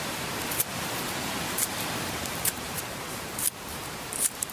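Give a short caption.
Small wood fire crackling: a steady hiss with sharp, irregular pops.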